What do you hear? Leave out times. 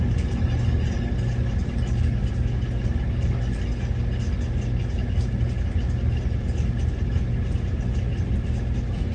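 A steady low mechanical hum, like a running motor or engine, unchanging throughout, with a faint steady high tone above it.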